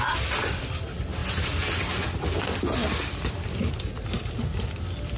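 Handling noise: a plastic bag rustling, then a few light knocks and scrapes as fingers work at the plastic strapping tied round a cardboard box.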